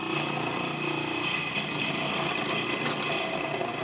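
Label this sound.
food processor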